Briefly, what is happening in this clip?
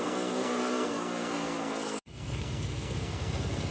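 Ride noise from inside a moving auto-rickshaw. A steady droning tone slowly sinks in pitch.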